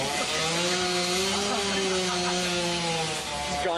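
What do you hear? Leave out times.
Engine of a lifted off-road vehicle rock crawling.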